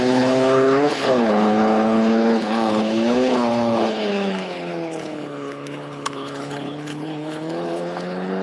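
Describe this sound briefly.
Hatchback race car's engine revving up and dropping back over and over as it is driven through a cone slalom.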